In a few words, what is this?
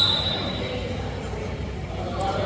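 whistle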